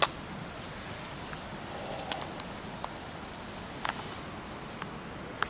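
Footsteps on a forest trail, a sharp crunch of dry leaves or twigs every couple of seconds, over a steady hiss.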